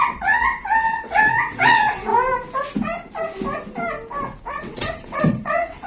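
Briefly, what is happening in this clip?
Newborn golden retriever puppy crying.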